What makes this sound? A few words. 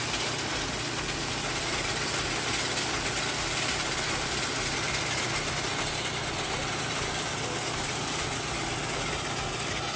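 rice thresher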